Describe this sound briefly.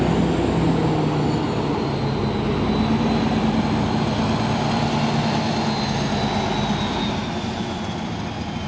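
Cadillac Gage V100 armored car's engine running.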